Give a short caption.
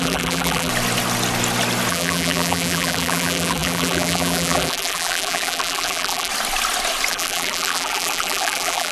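Aquarium water trickling with a steady low electrical hum.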